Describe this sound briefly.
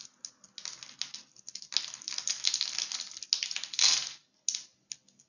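Utility-knife blade cutting a bar of soap into small cubes.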